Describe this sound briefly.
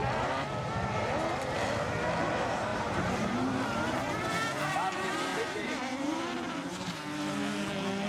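Several autocross race cars racing on a dirt track, their engines revving up and down at once, with pitches rising and falling as they accelerate and shift.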